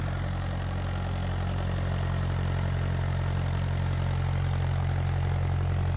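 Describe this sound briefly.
Mahindra 575 DI tractor's diesel engine running steadily at a constant speed while it drives a PTO generator.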